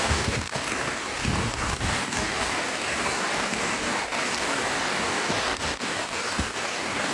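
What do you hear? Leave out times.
Heavy rain falling.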